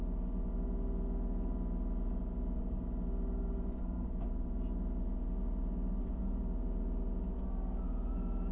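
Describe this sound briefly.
An engine running steadily at an even, unchanging speed.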